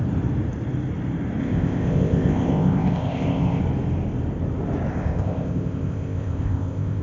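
Road traffic close by: a motor vehicle's engine hum and road noise, swelling about one and a half to two and a half seconds in and easing off after.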